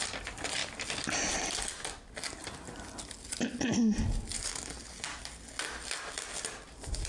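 Black self-adhesive bookbinding tape being pressed down and its paper backing peeled off and crinkled: a run of small crackles, clicks and paper rustles.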